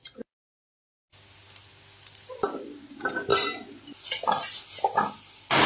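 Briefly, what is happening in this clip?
Kitchen work sounds.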